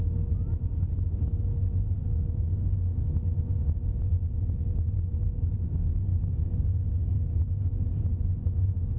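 Cabin noise of a jet airliner on final approach with flaps extended: a steady, loud blend of engine and airflow noise with a faint steady humming tone running through it.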